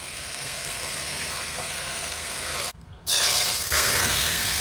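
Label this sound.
frying oil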